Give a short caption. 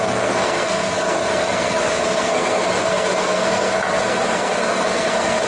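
Metal lathe running steadily at the slow spindle speed set for thread cutting: an even mechanical hum and whine from the motor and gear train.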